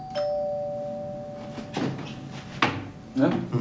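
Two-tone ding-dong door chime: a higher note, then a lower one a moment later, both ringing out and fading over about two seconds. Two sharp clicks follow.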